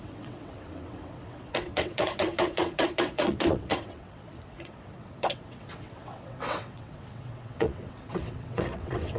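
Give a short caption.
Plastic dirt cup and filter of a Bissell CleanView vacuum being knocked against the rim of a plastic garbage can to shake the dust out.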